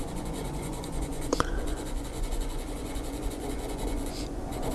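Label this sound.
coloured pencil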